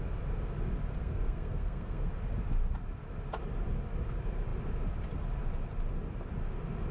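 Airbus A380 cabin noise while taxiing after landing: a steady low rumble, with a couple of sharp clicks about two and a half seconds in.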